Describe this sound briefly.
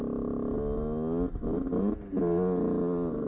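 Rieju two-stroke moped engine revving up from low revs.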